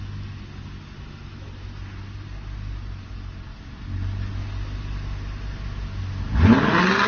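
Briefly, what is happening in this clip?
Audi RS5 Sportback engine running through an ARMYTRIX aftermarket exhaust.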